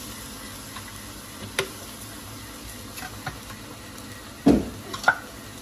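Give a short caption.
Wooden spatula stirring mud crab, squash and string beans in a stainless steel wok, scraping and clacking against the pan over a steady sizzle.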